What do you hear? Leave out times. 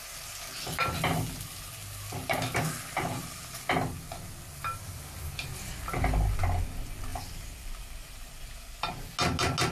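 Mussels being added to and stirred in a clay cooking pot over a low sizzle, their shells clacking against each other and the pot in scattered knocks.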